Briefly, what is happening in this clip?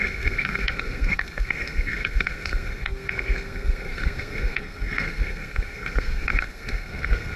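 Skinning uphill on touring skis through snow.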